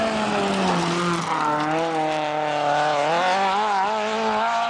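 Rally car engine running hard on a gravel stage. Its pitch drops about a second in, then holds and rises and falls with the throttle.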